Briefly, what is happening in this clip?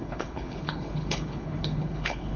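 Close-miked chewing of a mouthful of cheese burst pizza, with many small mouth clicks scattered irregularly through it.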